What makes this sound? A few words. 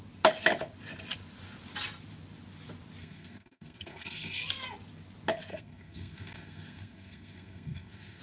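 pet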